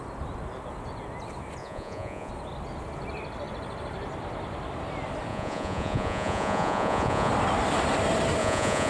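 An ÖBB class 1293 Siemens Vectron electric locomotive approaches with an intermodal freight train, its rumble growing steadily louder over the second half. A steady whine comes in as it nears, and the wheels clatter over the rails as the locomotive draws level.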